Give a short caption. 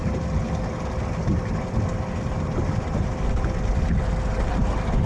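Wind rumbling on the microphone of a camera on a bass boat's deck, with a faint steady hum and a few soft low thumps.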